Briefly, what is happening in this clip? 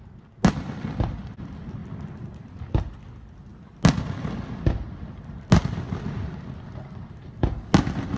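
Fireworks display: aerial shells bursting in about ten sharp bangs at uneven intervals, with a low rumble rolling on between them.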